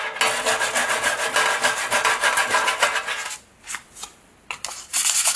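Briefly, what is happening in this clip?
Hands rubbing a small steel knife blade.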